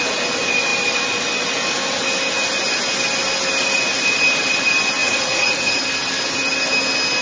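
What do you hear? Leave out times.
Doosan Puma 700XLM CNC lathe's turret carriage running at rapid traverse along the bed.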